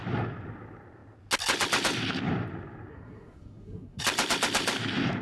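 Three short bursts of machine gun fire, each of several rapid shots, with a long fading echo after each burst.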